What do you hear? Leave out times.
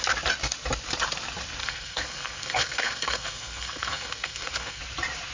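Metal spatula scraping and knocking against a metal wok while crab pieces in curry sauce with onion and egg are stir-fried over a steady sizzle, the stage where the onion softens and the egg sets.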